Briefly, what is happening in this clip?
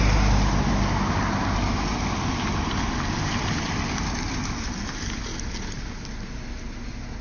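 Road traffic.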